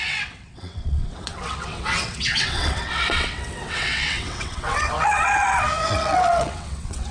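Chickens calling, with a rooster crowing once about four and a half seconds in, a stepped call about a second and a half long that is the loudest sound.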